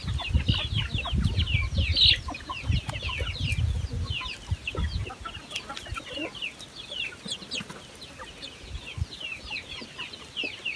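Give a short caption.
A flock of half-grown chickens peeping and cheeping nonstop, many short falling calls overlapping.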